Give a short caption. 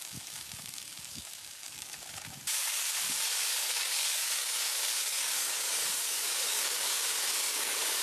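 Food frying in oil in a kazan for plov.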